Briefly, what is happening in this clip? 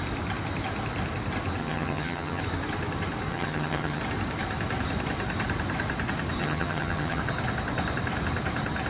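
Vertical enclosed steam engine driving a generator, running with a rapid, steady mechanical beat.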